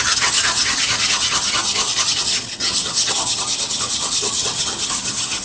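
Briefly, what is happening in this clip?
Rust being scrubbed off old metal oil-lamp parts by hand with a wire brush and scraper: fast, continuous back-and-forth rasping strokes.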